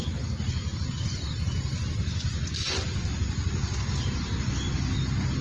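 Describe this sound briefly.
Outdoor garden ambience.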